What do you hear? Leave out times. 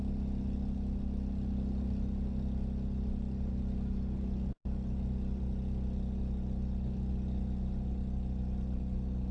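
Polski Fiat 126p's two-cylinder 650 engine running steadily at motorway cruising speed, heard loud from inside the small cabin, with its exhaust silencer failed.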